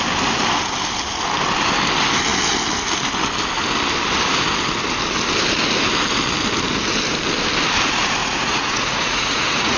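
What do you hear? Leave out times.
Water spraying from a garden hose onto corn plants and black plastic mulch.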